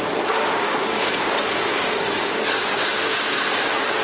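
Fish filleting machine running steadily: a continuous mechanical clatter of fine rapid ticks over a steady hum, with a rain-like hiss.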